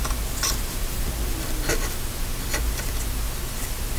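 A few faint, light ticks and scratches from small hand tools working on a circuit board during desoldering, over a low steady hum.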